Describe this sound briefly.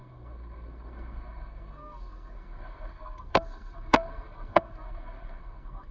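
Car driving slowly over a rough gravel road, heard from inside the cabin as a steady low rumble.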